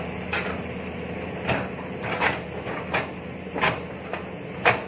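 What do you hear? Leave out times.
Long-arm excavator's engine and hydraulics running steadily while its bucket digs into clay soil.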